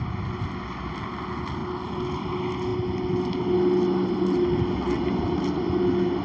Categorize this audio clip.
Sound effects > Vehicles